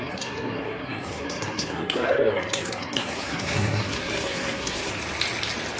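Marinated tiger prawns sizzling in hot oil in an iron kadai, a steady hiss broken by scattered crackles and pops. More prawns are dropped into the oil about four seconds in.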